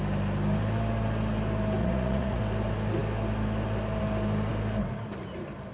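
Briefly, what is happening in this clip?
Engine of an old Mitsubishi L300 pickup, heavily overloaded with timber, running steadily under load as heard from inside the cab, with a thin steady whine above the engine note.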